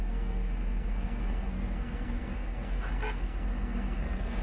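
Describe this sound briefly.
Steady engine hum and low road rumble of a vehicle driving along a road.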